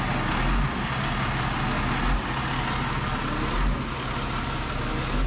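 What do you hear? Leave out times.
Bucket truck's engine running steadily to power the hydraulic boom as it raises the bucket up the palm trunk.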